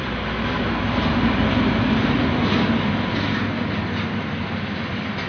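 Steady rumbling background noise with a few faint ticks around the middle.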